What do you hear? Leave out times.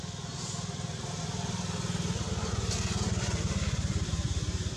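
Motor vehicle engine running close by.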